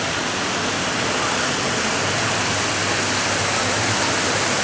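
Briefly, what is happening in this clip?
Steady rushing and splashing of a fountain: an even, loud hiss of falling water with no breaks.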